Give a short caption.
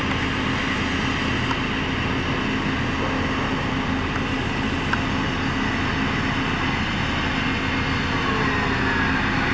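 Patterson natural-gas drilling rig running.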